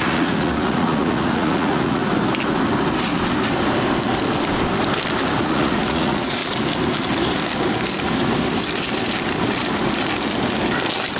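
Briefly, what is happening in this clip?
Steady, even hiss of cooking on lit gas burners: oil sizzling in a cast-iron egg pan and a pot of water heating to the boil.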